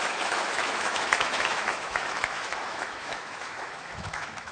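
Audience applauding, dying down over the last couple of seconds.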